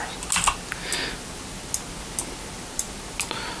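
A few scattered, faint clicks of a computer keyboard and mouse, a pair near the start and more in the last second or so.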